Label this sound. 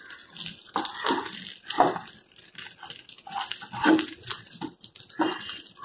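frying fish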